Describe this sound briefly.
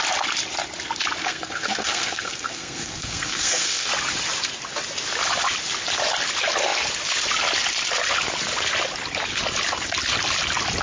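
Hands and feet sloshing and splashing through shallow muddy water, in irregular scattered splashes.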